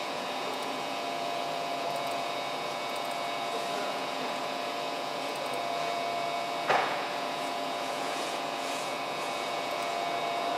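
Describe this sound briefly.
Steady hum of running workshop machinery, with a faint high whine in it. A few sharp clicks or knocks break in.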